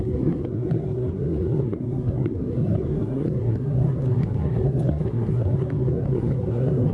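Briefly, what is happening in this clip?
Steady low rumble inside the cabin of a Boeing 737-700 in flight: airflow over the fuselage and the drone of its CFM56-7 turbofan engines.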